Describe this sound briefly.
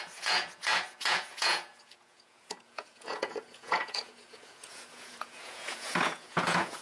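Metal hand tools and engine parts clinking and knocking together during engine work, in scattered sharp strikes.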